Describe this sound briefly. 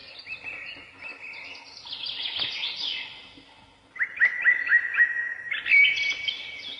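Songbirds singing.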